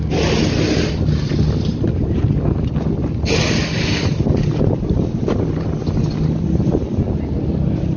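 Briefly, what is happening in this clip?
Background voices and outdoor ambience.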